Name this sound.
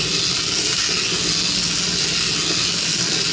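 background noise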